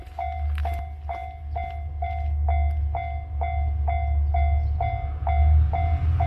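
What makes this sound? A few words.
crossing bell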